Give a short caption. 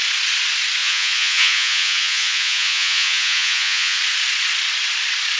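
Fingers rubbing and scratching through hair and over the scalp in a close-miked head massage, heard as a steady high hiss.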